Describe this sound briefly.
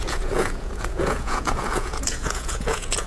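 Close-up chewing and biting of crunchy, crumbly food: a dense run of irregular crunches and crackles, mouthful after mouthful.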